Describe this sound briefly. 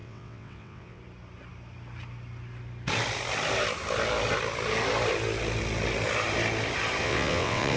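Pressure washer spraying a high-pressure water jet onto metal grates, a loud steady hiss over the low hum of the machine's engine.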